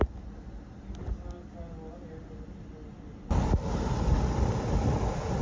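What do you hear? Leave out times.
Electric fans running. First comes a ceiling fan's faint steady whir with a couple of clicks.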